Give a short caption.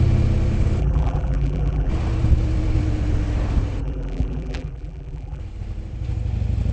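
Touring motorcycle engine running on the road.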